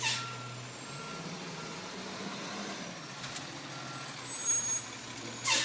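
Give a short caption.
Diesel engine of a recycling garbage truck running through a turn, with three short sharp air-brake hisses.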